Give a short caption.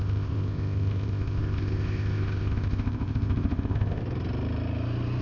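Yamaha Raptor 700 quad's single-cylinder four-stroke engine running under the rider, revving up and easing off over and over as the quad is ridden.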